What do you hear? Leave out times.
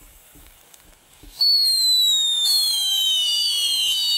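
Several Scream Maxi F1 howling fireworks lit together.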